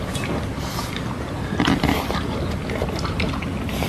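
A French bulldog puppy eating from a metal bowl: faint, irregular chewing and licking with small clicks against the bowl.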